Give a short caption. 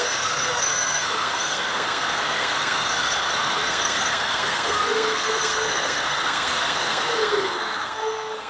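Angle grinder with a thin cut-off disc running and cutting light slots into a small metal piece clamped in a vise, throwing sparks.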